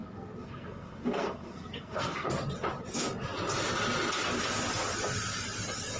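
Several knocks and clunks against a stainless-steel grooming tub. Then a hand-held shower head starts spraying water, a steady hiss from about halfway through.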